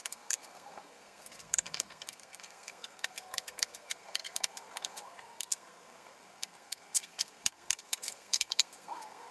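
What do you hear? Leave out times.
Steel drill bits and router bits clicking one by one onto magnetic tool bars, a long run of sharp, irregular metal clicks.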